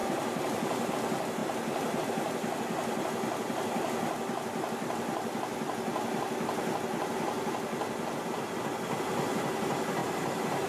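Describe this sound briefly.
Web printing press running, printing a continuous sheet of paper: a steady, rapid mechanical clatter with a few constant tones over it, unchanging in level.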